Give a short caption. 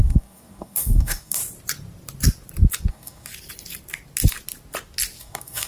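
Glossy glitter slime handled by hand, giving irregular sticky pops, clicks and crackles.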